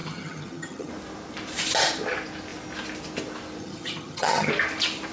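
Eating and drinking noises at a table as a man drinks from a bottle: short sharp smacks or clicks about two seconds in and again about four and a half seconds in, then a harsher burst near the end, over a faint steady hum.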